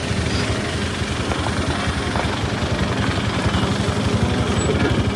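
Heavy vehicle's diesel engine running steadily, with a fast, even low pulse.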